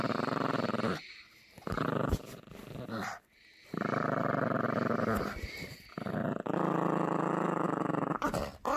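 Yorkshire terrier puppy growling in play during a tug-of-war over a plush toy, in several long growls with short breaks between them.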